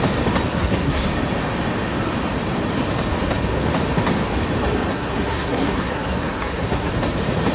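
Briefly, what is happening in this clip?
Union Pacific manifest freight train's cars rolling past, a continuous rumble and clatter of steel wheels on rail.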